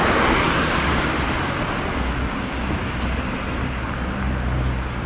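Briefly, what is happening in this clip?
Street traffic.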